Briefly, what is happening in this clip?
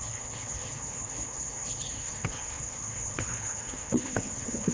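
Steady, high-pitched insect chorus.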